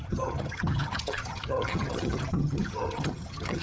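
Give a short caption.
Knocks and thumps on a fibreglass boat's hull, scattered irregularly, with water splashing and sloshing against it.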